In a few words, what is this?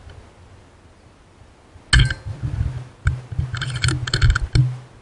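air rifle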